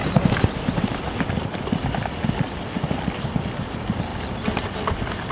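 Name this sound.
horse hooves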